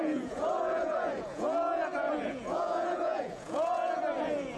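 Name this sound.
chanting crowd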